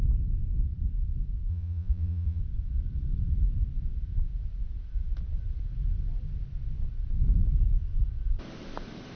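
Wind buffeting the microphone, a loud low rumble throughout, with a single faint click of a putter striking a golf ball about five seconds in. Near the end the rumble cuts off abruptly to a steady hiss.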